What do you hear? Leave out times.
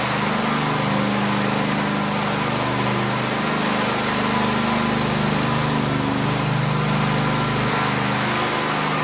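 High-speed floor burnisher running continuously as it is pushed over a polished hard floor during spray buffing: a steady machine hum with a high whine over it.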